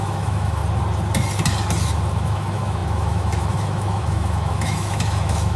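Steady low hum of a kitchen cooker-hood fan, with a couple of brief scrapes from a spoon working in a steel pot on the stove.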